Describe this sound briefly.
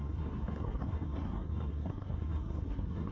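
Legend car's Yamaha four-cylinder motorcycle engine running at low revs, a steady low rumble heard from inside the cabin as the car creeps along at walking-to-jogging pace and comes to a stop.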